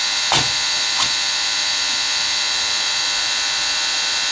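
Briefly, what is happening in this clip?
Steady electrical hum made of many fixed high tones.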